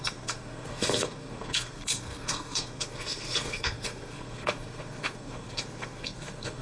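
A metal spoon clinking and tapping against a pot and dishes while broth is scooped out: a string of light, irregular clicks, a few louder ones a second or two in.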